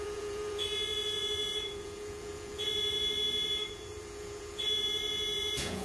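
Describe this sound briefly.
A steady hum.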